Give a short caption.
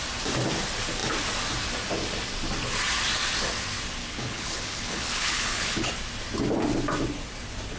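Raw pork and chicken pieces sizzling in hot oil and fish sauce in a wok, stirred with a wooden spatula that knocks and scrapes against the pan now and then. The sizzle swells a few times and slowly dies down.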